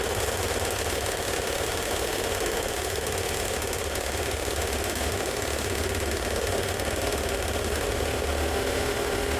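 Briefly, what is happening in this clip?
Bosch GST 10.8 V cordless jigsaw sawing through a thick block of oak.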